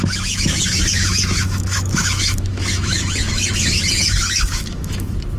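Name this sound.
fishing reel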